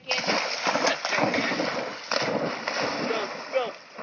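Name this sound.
splash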